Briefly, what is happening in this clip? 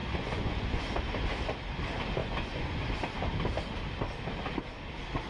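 Passenger train rolling along the track, heard from on board: a steady rumble of wheels on the rails with irregular clicking over the rail joints.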